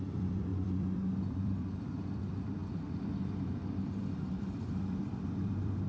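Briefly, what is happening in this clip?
Kubota DC-60 combine harvester's diesel engine running steadily under load as it cuts rice, a constant low drone.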